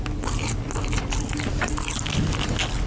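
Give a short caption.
Close-miked chewing of a mouthful of chicken fajitas: irregular wet mouth clicks, smacks and soft crunches, going on throughout.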